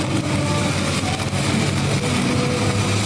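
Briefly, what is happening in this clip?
Stick-welding arc of a Pipeliner 8010G cellulosic rod crackling and hissing steadily in a downhill pass deliberately run wrong, over a steady low engine drone.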